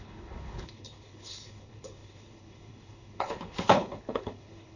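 Stainless steel stand-mixer bowl knocking and clinking as it is handled and set on the mixer base, with a short cluster of sharp knocks about three seconds in.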